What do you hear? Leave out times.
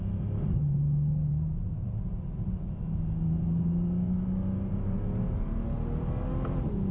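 2019 Bentley Continental GT driving, heard from inside the cabin: a steady low engine and road rumble.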